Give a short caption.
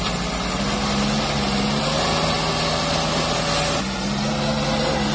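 Tumosan 8195 tractor's diesel engine working hard with its wheels dug into loose soil.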